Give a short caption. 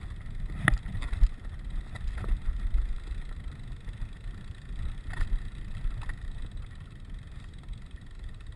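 Rigid 29er mountain bike rolling over a rough, stony track: a steady low rumble with frequent sharp clicks and knocks as the bike rattles over stones.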